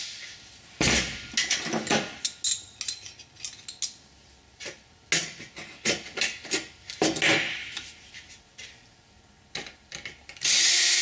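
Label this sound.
drill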